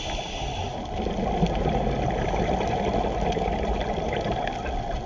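Scuba regulator breathing heard through an underwater camera: a hissing inhalation that stops about half a second in, then a longer, steady stretch of exhaled bubbles.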